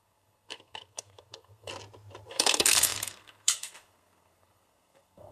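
Small hard pieces dropping and clattering on a hard surface: a run of sharp clicks and rattles that thickens into a dense scatter about two and a half seconds in, then one sharp click.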